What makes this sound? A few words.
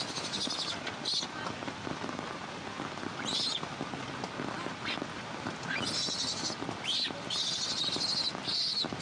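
rain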